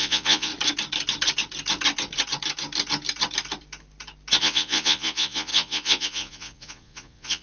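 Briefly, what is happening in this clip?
Bowl gouge roughing down a wobbling, off-centre green-wood blank on a wood lathe under heavy pressure.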